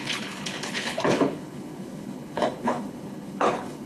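About four light knocks and clinks as a metal cocktail shaker and an aluminium drink can are handled and set down on a kitchen countertop, the sharpest about a second in.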